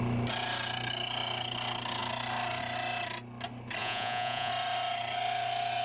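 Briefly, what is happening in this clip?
Oregon 1/3-horsepower bench blade grinder running, its motor humming, while a steel lawn mower blade is pressed against the wheel to sharpen the edge.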